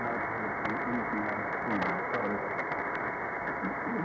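Weak AM shortwave signal on 4755 kHz through a JRC NRD-545 receiver's narrow filter: a faint voice buried under steady hiss and scattered static crackles. The station is presumed to be PMA Cross Radio of Micronesia.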